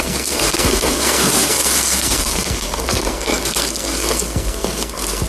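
Crumpled packing paper rustling and crinkling as hands dig through it in a cardboard box, with many small sharp crackles.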